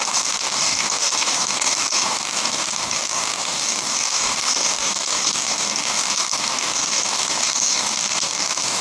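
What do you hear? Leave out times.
Rain falling in wet woodland.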